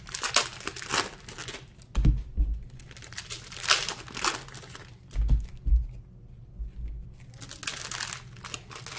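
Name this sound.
card pack wrapper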